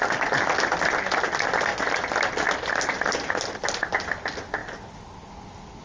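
Audience applauding with dense clapping, which stops about four and a half seconds in.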